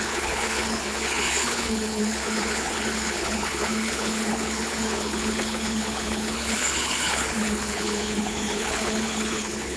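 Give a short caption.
Electric concrete needle vibrator running.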